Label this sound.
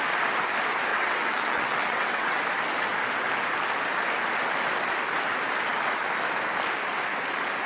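applause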